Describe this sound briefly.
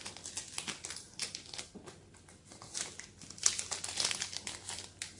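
Plastic comic-book bag crinkling in irregular bursts as it is handled and its taped flap is opened.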